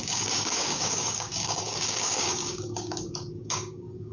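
Thin plastic packaging crinkling as it is pulled off a small plastic phone clip, then a few light plastic clicks as the clip is fitted onto the head of a flexible gorilla tripod.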